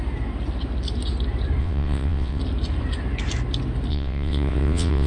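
A steady low rumble, with a few faint clicks and drips as a sweet orange is squeezed by hand over a glass.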